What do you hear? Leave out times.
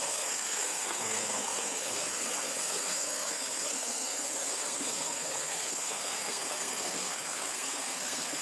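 Shallow creek water rushing and splashing steadily around a wader's feet, under a continuous high-pitched hiss.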